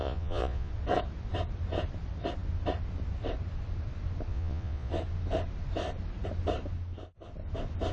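European hedgehogs huffing and snorting in short, breathy puffs, two to three a second, the sound of a courtship 'carousel'. The puffing pauses briefly about halfway through, then resumes, over a steady low hum.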